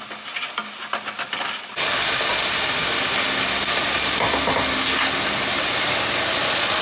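Onion, garlic and tomato paste frying in butter in a pot, with stirring. It starts faint with light scraping clicks, then turns to a steady, louder sizzle about one and a half seconds in, with a few sharp clicks of utensils against the pot.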